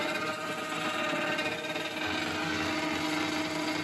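Steady machine running noise with several held tones, unchanging throughout.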